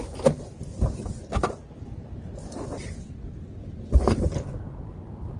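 A beagle nosing and mouthing at a latex balloon: a handful of short rubbing and knocking sounds, the strongest about four seconds in.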